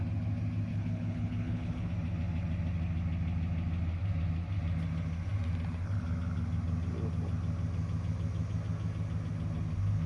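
A Plymouth Fury's engine idling steadily as the car is backed slowly into a garage.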